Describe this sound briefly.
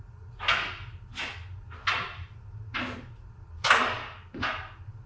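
A man's heavy, ragged breathing.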